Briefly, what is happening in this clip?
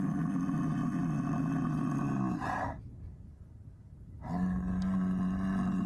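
Cow growling with two long, deep calls.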